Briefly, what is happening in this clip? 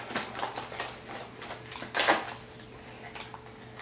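Crinkling and rustling of a toy's plastic blister pack and cardboard backing being handled and pulled at by hand, in irregular short spells, as a child tries and fails to open the package.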